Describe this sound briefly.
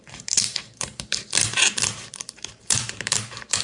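Kitchen shears cutting through a raw lobster tail's shell: several runs of quick, sharp snips and cracks separated by short pauses.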